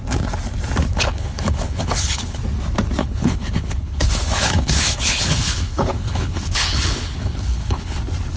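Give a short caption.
PVC (vinyl) seat cover rustling and scraping against the seat as hands stretch it and tuck its edges in.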